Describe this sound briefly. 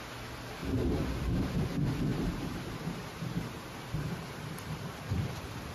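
Steady rain falling.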